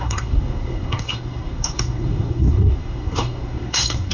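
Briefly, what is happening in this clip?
Scattered light clicks and taps of a knife against the inside of a glass canning jar packed with cucumbers and brine, as it is poked down to release air bubbles.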